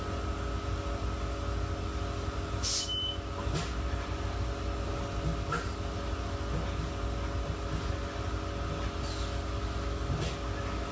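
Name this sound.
electric motor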